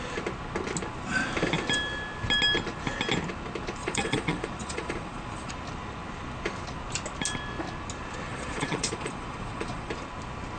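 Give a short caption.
Irregular light metallic clicks and taps as the parts of an 1889 Bodeo revolver are handled and the cylinder is fitted into the frame, with a few sharper clicks and brief metallic rings.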